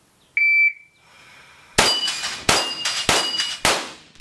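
Shot timer's start beep about half a second in, then rapid pistol fire at a steel plate rack from about two seconds in: five shots a little under two a second, most followed by the brief ring of a struck steel plate.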